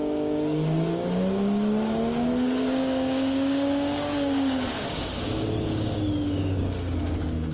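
Built BMW B58 turbocharged inline-six on an engine dyno, making a pull: the engine note climbs steadily for about four and a half seconds with a rising turbo whine. Then the throttle closes, and the revs drop while the turbo whine winds down.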